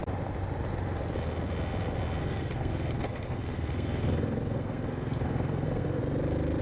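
Kawasaki KLR650's single-cylinder four-stroke engine running under way on a dirt road, the revs picking up a little about halfway through.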